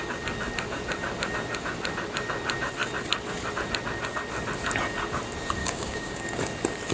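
Dog panting rapidly and faintly, about five breaths a second. The panting fades out about four and a half seconds in, leaving a few soft clicks.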